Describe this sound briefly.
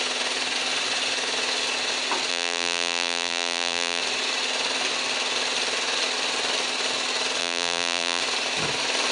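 Corded electric stick blender with a wire whisk attachment running steadily in a glass bowl, whisking egg, vinegar and salt, the first stage of making mayonnaise before the oil goes in. The motor whine carries a steady hum.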